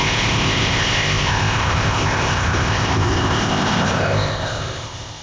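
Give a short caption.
Dover hydraulic elevator's pump motor running with a steady electric hum.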